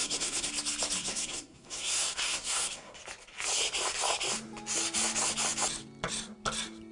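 Sandpaper rubbed by hand over a curved white oak candle holder in quick back-and-forth strokes, in four runs with short pauses between them. Near the end come two short, sharp scrapes as the wood is rubbed on a sheet of sandpaper laid flat.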